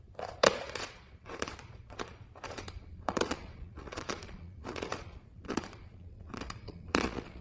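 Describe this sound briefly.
Close-up chewing of a chalk tile.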